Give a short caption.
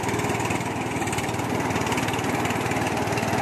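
Engine of a rice harvesting machine running steadily.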